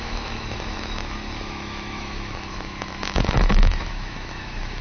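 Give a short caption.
CanAm Outlander ATV engine running as the quad rolls along a gravel trail, its pitch sinking gently as it slows.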